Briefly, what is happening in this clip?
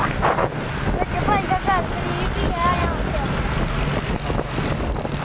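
Wind buffeting the phone's microphone during a motorcycle ride, a loud steady rumble, with bits of a boy's voice breaking through it.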